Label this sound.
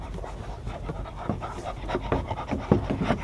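dog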